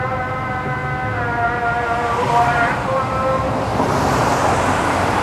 Hamtramck, MI, USA - Islamic Call to Prayer (Evening on Holbrook St.)
Islamic Call to Prayer recorded in early evening on sidewalk on Holbrook Street. Used a Tascam DR o7 handheld with wind screen and low cut filter on. Right beside a very busy street, loud passing of cars with some light urban ambiance finish the atmosphere. Only edits in audacity were fade in, out, and slight gain increase.
April 2015